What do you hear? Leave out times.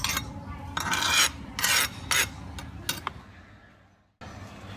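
Ground crumbs being scraped out of the open barrel of a hand-fed meat grinder with a spoon and a stick.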